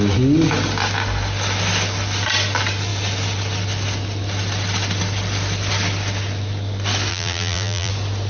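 Loose hamster bedding substrate being poured and shaken from a plastic bag into a glass tank: a steady hissing rustle of falling particles, with crinkling of the bag and a few small clicks.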